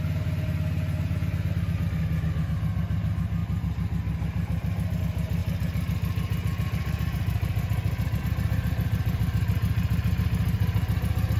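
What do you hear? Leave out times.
Benda Funrider 125 (Keeway RKV 125 C) motorcycle's 125 cc liquid-cooled V-twin engine idling steadily.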